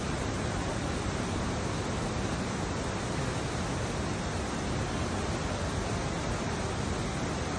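Water rushing steadily out of the mill race beneath a turning wooden water wheel, an even wash of pouring water with no distinct knocks or creaks.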